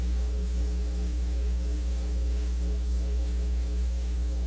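Steady electrical mains hum: a low, constant buzz with a few faint higher overtones.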